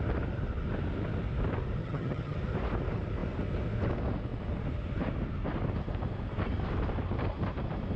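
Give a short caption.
Heavy wind noise buffeting the microphone while riding a Honda PCX scooter at road speed, with the scooter's engine and tyre noise running steadily underneath.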